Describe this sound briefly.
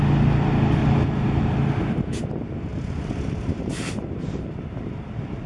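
GE E60C electric locomotives of the Black Mesa & Lake Powell Railroad running.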